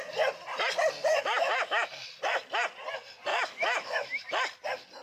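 Several dogs barking in quick repeated barks, about three a second, with a short pause about two seconds in.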